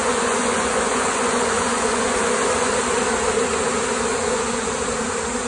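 A honey bee swarm buzzing steadily in a dense hum as the bees cover and march into a hive box, growing slightly fainter near the end.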